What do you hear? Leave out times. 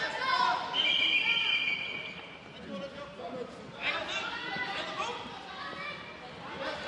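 Shouting voices over a full-contact karate bout, with thuds of kicks and punches landing.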